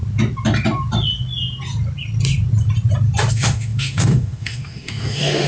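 Irregular sharp clicks and taps over a steady low hum, with a few short high chirps about half a second in.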